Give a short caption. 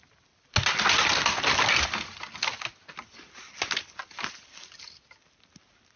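Hatchet chopping into a small aspen trunk.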